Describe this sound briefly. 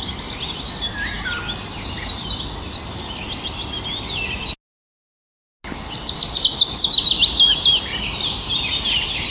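Several birds singing and chirping at once, many short overlapping calls and trills.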